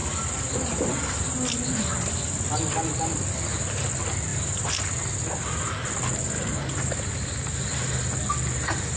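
Insects chirring: one steady high-pitched tone that barely breaks, over a faint low rumble.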